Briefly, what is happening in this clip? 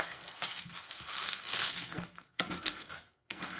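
A diamond painting canvas and its clear plastic cover film rustling and crinkling as hands press and smooth it flat. The sound comes in uneven bursts with a few brief pauses.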